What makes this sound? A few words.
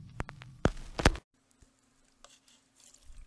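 heat gun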